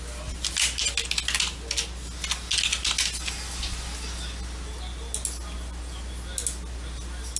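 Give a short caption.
Computer keyboard typing in quick bursts of keystrokes.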